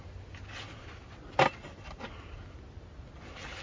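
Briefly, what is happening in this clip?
Gloved hands digging and scraping loose soil around the base of a wooden post.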